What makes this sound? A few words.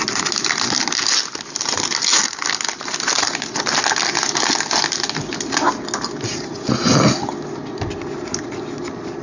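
foil wrapper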